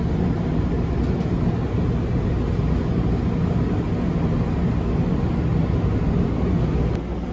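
Steady low rumble of harbour ambience beside docked ferries. About six and a half seconds in it drops to a quieter hum after a click.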